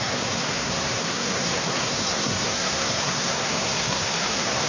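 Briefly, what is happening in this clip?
Wide river waterfall pouring over rock ledges: a loud, steady rush of falling water.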